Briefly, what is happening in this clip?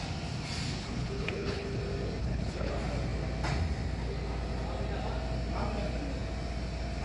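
Commercial kitchen sound: a steady low hum of ventilation with a faint steady tone.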